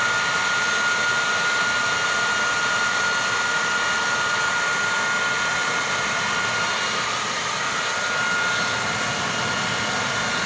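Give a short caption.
Corded electric leaf blower running steadily with a high whine as it blows air into a fire pit.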